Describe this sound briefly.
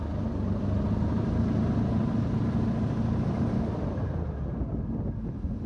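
Airboat's 500-horsepower engine and propeller running at speed.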